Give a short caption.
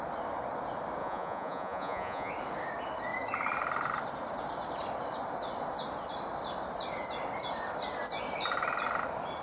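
Woodland songbirds singing phrases of quick, high repeated notes, over a steady background hiss.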